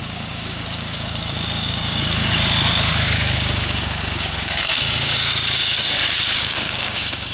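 Drift trike rear wheels, fitted with plastic sleeves, sliding sideways across asphalt: a scraping hiss that swells and fades twice, loudest about two and a half and five and a half seconds in. A steady low engine drone runs underneath.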